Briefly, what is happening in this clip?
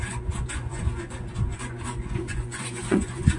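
Clear plastic bag rustling and crinkling as a boxed solar flood light is handled in its wrapping, with a steady low hum underneath.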